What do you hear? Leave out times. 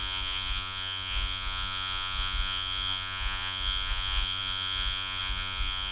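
Steady low electrical hum under an even high hiss with a faint thin whine, with no distinct event.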